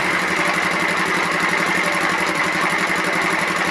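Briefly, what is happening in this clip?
A sawmill's stationary engine and machinery running steadily at idle, with a constant hum and a steady higher whine, not cutting.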